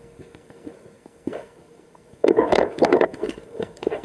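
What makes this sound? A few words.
paintball marker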